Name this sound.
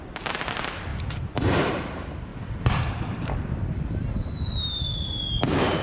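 fireworks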